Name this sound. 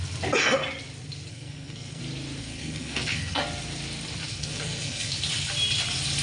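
stir-frying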